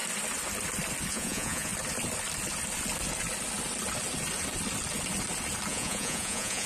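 Heavy rain falling steadily, a continuous even rushing hiss with no breaks.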